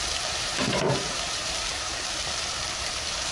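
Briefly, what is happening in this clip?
Potato and chickpea curry sizzling steadily in a steel pot.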